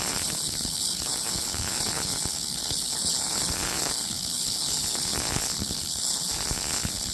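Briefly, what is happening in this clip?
A wire-feed welder's arc crackles and hisses steadily as a continuous bead is run on steel gussets on a mower deck support.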